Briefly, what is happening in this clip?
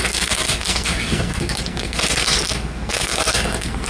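Small plastic bags of rhinestones crinkling in irregular rustles as they are picked up and rearranged by hand.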